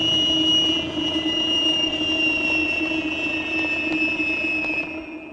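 A steady droning noise with high whining tones that sink slowly in pitch, fading out near the end.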